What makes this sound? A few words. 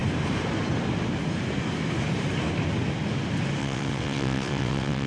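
freight train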